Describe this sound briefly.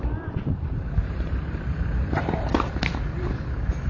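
Tennis racket striking the ball on a serve.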